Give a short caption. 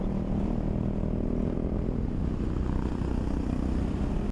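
KTM Duke 390 single-cylinder engine running steadily at road speed, with heavy wind rush on the microphone.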